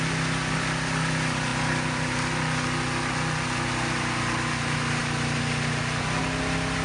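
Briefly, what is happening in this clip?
Motorboat engine running steadily at towing speed, its pitch holding even, over the rush of churning wake water.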